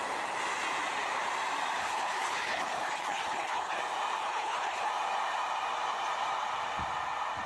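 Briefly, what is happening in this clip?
Czech Railways class 362 electric locomotive and its passenger coaches passing at speed.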